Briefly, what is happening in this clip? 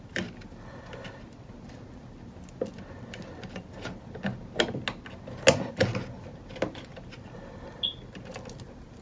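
Plastic wire-harness connectors being handled and pushed into a refrigerator control board: irregular light clicks and rattling of the connectors and wires.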